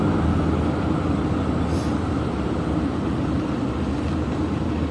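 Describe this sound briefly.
Steady low hum and rumble of outdoor urban background noise.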